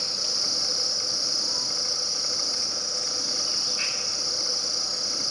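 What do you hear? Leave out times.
Steady, high-pitched drone of a forest insect chorus, crickets or cicadas.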